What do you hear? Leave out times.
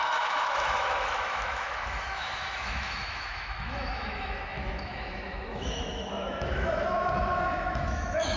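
A basketball being dribbled and bouncing on a wooden sports-hall floor during play, with players' voices calling out. The sound echoes in the large hall.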